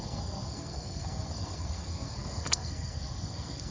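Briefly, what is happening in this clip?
Steady chorus of insects shrilling in several high-pitched bands, over a low rumble, with a few faint sharp clicks.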